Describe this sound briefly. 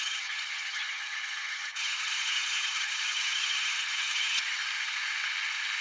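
A TSB 20 lathe running while its tool turns a bronze bushing: a steady whir from the spindle and drive.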